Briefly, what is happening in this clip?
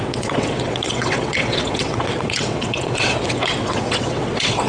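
Close-miked eating: chewing and mouth sounds of rice and chicken curry eaten by hand, with irregular sharp wet clicks and a few louder crunches.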